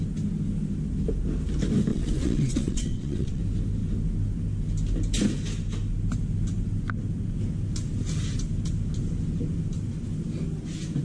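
A steady low mechanical hum runs throughout, with scattered clicks, knocks and rustles of scrap parts and cardboard being handled and shifted.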